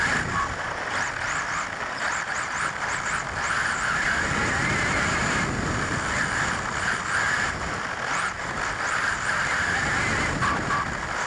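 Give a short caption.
XRAY XB4 1:10 four-wheel-drive electric buggy heard from its own onboard camera while racing: the electric motor and geared drivetrain whine, swelling and easing with the throttle, over the rush of tyres on artificial grass.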